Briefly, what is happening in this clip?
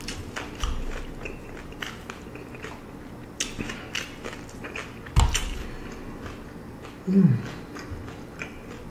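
Crunching and chewing on a hard-shell corn taco, the crisp shell cracking between the teeth in irregular crunches.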